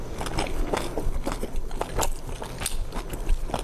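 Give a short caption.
Close-miked chewing and biting of pan-fried dumplings: a steady, dense run of wet mouth clicks and smacks.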